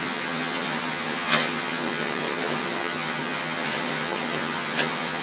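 Steady background hum with two sharp clacks of wooden toy trains knocking against the wooden track, one about one and a half seconds in and one near the end.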